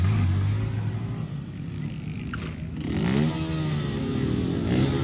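Motorcycle engines running, first at a steady hum. From about three and a half seconds in, several bikes rev and accelerate at once, their pitch rising and falling across each other as the riders hold wheelies.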